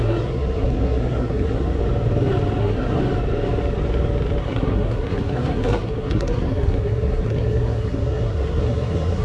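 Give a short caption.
Suzuki V-Strom 650 XT's 645 cc V-twin engine running steadily at low trail speed, heard from on the bike over a strong low rumble.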